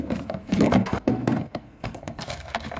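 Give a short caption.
Packaging supplies being handled.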